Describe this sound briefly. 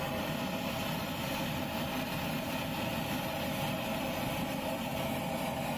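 Dal vadas deep-frying in a large iron kadai of hot oil, sizzling under a steady low roar that does not let up.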